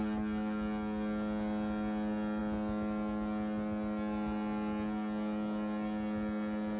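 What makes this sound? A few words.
ship horn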